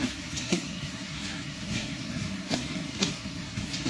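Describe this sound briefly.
Passenger train coaches rolling past close by: wheels clacking over the rail joints over a steady low hum.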